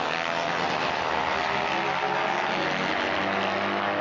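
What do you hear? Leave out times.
Several flat-track race motorcycles lapping a paved oval, their engines revving up and down through the turns, with pitches rising and falling.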